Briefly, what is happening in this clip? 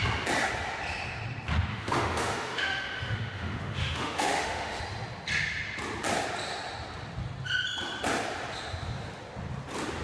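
Squash rally.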